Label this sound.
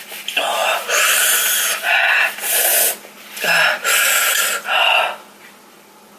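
breathing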